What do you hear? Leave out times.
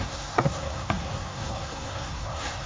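Stir-fried noodles, vegetables and duck breast sizzling faintly in a pan while being stirred with a wooden spatula.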